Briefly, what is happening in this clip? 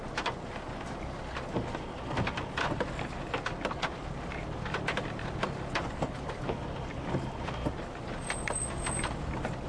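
Suzuki Jimny JB43's 1.3-litre four-cylinder petrol engine running at low, slightly varying revs, heard from inside the cab. Frequent sharp knocks and rattles come through as the lifted 4x4 jolts over a rutted, muddy track.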